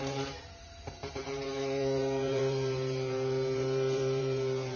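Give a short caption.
Tamagawa 200 W brushless servo motor running on a three-phase drive, giving an electric hum.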